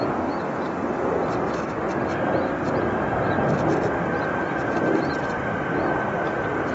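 Small birds chirping over a steady outdoor background hiss, with a few short runs of faint rapid clicking and a thin, steady high tone coming in about two and a half seconds in.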